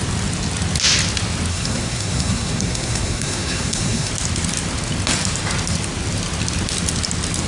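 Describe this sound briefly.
Wood logs burning in an open fireplace: a steady low rumble of flame with scattered sharp crackles and pops.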